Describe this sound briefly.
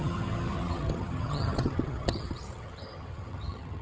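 A motor vehicle passes.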